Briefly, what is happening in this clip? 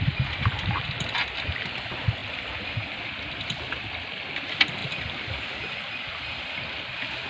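Steady rush of river water, with gurgling and dripping as a wet cast net is hauled up out of the river. A few sharp knocks stand out.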